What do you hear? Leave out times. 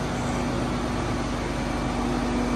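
Diesel engine of a Fendt rubber-tracked tractor running close by with a steady drone.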